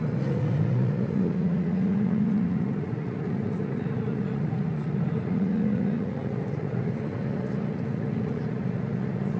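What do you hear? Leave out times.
Coach bus engine running, heard from inside the passenger cabin as a steady low drone whose pitch shifts several times with the gears.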